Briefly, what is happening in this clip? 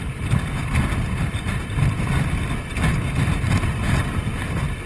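Honda Forza 125 scooter riding along, its single-cylinder engine running under a steady low rumble of wind on the microphone.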